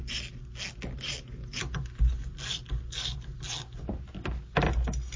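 Worm-drive hose clamp on an intercooler pipe being loosened with a T-handle socket driver: a run of short metallic clicks and scrapes, about two or three a second, as the clamp screw is turned, with a louder clatter about four and a half seconds in.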